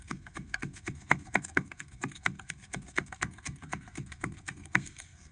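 Metal rod ramming powdered sugar rocket fuel down into a white plastic pipe standing on a tiled floor: quick repeated knocks, about four a second, packing the fuel dense. The knocks stop shortly before the end.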